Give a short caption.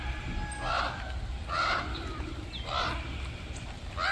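A bird calling.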